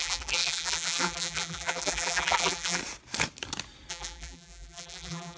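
Foil wrapper of a Topps trading-card pack being torn open and crinkled by hand, with a dense crackle of sharp crinkles that is loudest about a second in. The crinkling dies down about three and a half seconds in.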